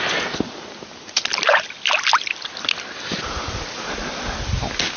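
Water sloshing and splashing in an ice-fishing hole as a caught brook trout is released by hand. There is a burst of sharp splashes about one and a half seconds in and two more short splashes near the end.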